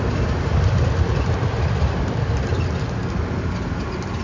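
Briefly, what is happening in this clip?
1947 Hudson pickup running at about 40 to 45 mph, heard from inside the cab: a steady engine and drivetrain drone with road and wind noise.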